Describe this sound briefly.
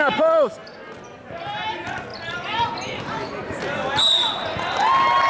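Indoor basketball game: a ball bouncing on the court, sneakers squeaking and players and spectators calling out, echoing in a large hall.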